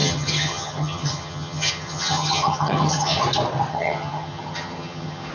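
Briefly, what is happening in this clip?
Water running from a kitchen tap into a sink, with a few light knocks.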